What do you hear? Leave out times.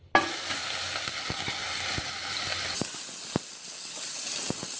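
Sliced fatty pork frying in hot oil in a steel pan.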